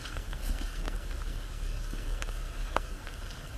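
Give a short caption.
Rain falling on an umbrella overhead.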